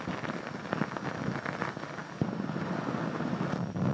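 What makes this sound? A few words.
film soundtrack noise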